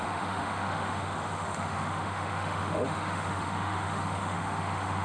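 A steady engine drone with a low, even hum that does not change.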